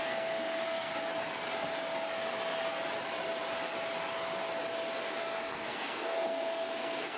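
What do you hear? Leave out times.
Woly cyclonic stick vacuum running steadily while vacuuming a hardwood floor: an even rush of suction air with one steady motor tone through it.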